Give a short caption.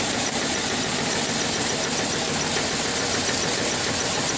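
Pedal-powered grain threshing machine running: the spinning threshing drum and its bicycle-style drive give a steady, fast mechanical rattle and whir as wheat is fed through.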